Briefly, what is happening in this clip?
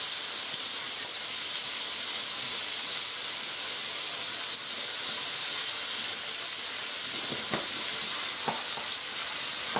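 Curry-marinated possum legs sizzling steadily as they fry in a frying pan, with a few brief knocks and scrapes of utensils at intervals.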